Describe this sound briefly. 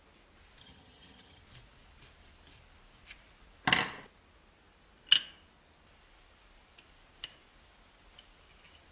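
Light clicks and taps of small hand tools and tin toy parts being worked.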